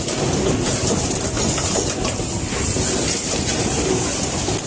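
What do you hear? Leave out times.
Automatic power-cord crimping machine running: a steady, dense clatter of small clicks and knocks from its fixture conveyor and crimping stations.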